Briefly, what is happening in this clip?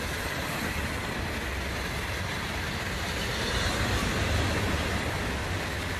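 Loaded aggregate hopper cars of a freight train rolling past close by.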